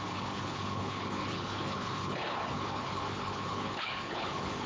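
A machine running with a steady hum, with a few sharp knocks about two and a half, four and four and a half seconds in.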